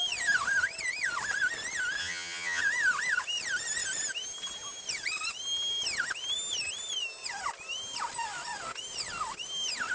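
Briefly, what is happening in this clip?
Dremel rotary tool with a cutoff wheel cutting through a plastic grille, its high whine swooping up and down quickly as the wheel bites and frees in sped-up footage.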